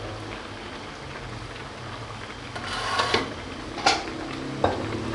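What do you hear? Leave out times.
Breaded chicken patties deep-frying in hot oil, a steady sizzle.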